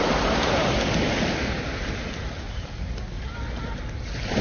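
Small waves washing up a sandy beach, with wind buffeting the microphone; the wash swells again near the end.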